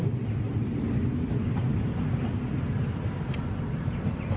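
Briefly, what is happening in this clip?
NS DD-AR double-deck passenger coaches rolling past at close range as the train pulls out of the station, with a steady rumble and wheels clicking over rail joints.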